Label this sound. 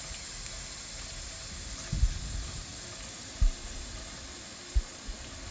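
faucet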